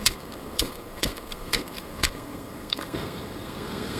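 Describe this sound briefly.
Flint and steel.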